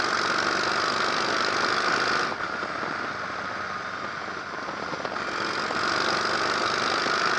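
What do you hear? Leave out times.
Harley-Davidson Electra Glide's air-cooled V-twin engine running on the move, mixed with wind and road rush.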